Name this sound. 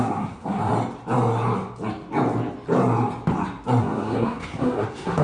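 dog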